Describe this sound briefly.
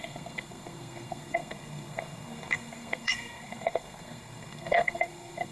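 Sharp little pops and crackles from the 'storm in a test tube' reaction: green manganese heptoxide, formed where potassium permanganate meets concentrated sulfuric acid, violently oxidises the ethanol layered above it in tiny flashes.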